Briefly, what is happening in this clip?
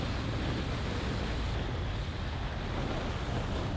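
Wind rushing steadily over the microphone of a moving Subaru WRX, with the car's turbocharged flat-four engine running underneath.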